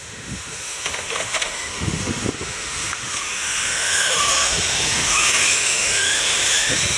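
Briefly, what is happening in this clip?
Radio-controlled model cars racing, their motors whining in pitch that rises and falls as they speed up, slow for turns and pass by, several at once.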